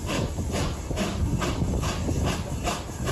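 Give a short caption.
Steam locomotive working a train, its exhaust beats coming in a fast, even rhythm with hiss, heard from the coaches behind.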